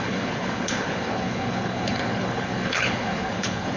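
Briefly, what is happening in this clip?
A few light clicks and taps of small parts being handled on an opened chainsaw's oil pump area.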